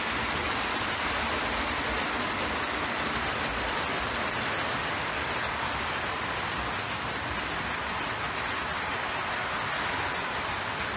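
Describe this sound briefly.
O gauge model trains running on the layout's track: a steady running noise of wheels on rail.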